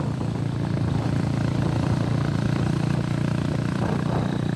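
Motorcycle engine running steadily at an even pitch while riding, with wind rumbling on the microphone.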